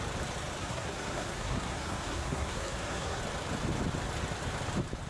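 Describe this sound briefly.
Steady background noise with a few scattered low knocks.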